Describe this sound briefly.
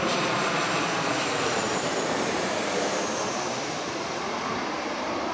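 Twin-engine jet airliner on landing approach passing low overhead: the steady rush of its jet engines, with a high whine that falls in pitch as it goes over and away.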